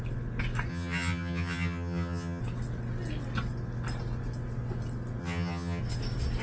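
Dog licking and chewing in a stainless steel food bowl, with scattered short wet clicks and taps, over a steady low hum.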